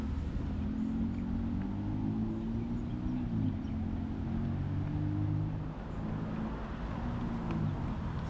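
Road traffic: a motor vehicle's engine accelerating through its gears, its pitch climbing and then dropping at each shift, about three times.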